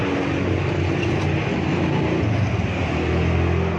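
Steady low engine hum of road traffic, growing a little louder near the end.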